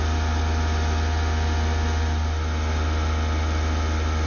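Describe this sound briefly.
Klein toy Hoover Alpina cylinder vacuum cleaner's small motor running steadily with a loud hum and whine while the floor nozzle sucks up polystyrene foam balls.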